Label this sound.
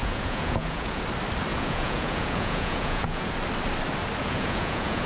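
stream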